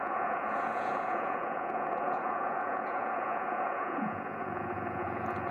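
Shortwave band noise hissing steadily from an ICOM IC-718 HF receiver tuned in upper sideband near 7.65 MHz while its dial is turned. About three and a half seconds in, a tone glides down in pitch as a radioteletype (RTTY) signal comes into tune.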